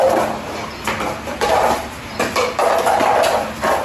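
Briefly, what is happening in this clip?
A Chow Chow puppy playing with a plastic toy on a tile floor: sharp knocks and scrapes in several short spells.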